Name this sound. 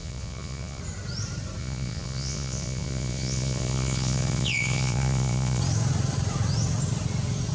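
bird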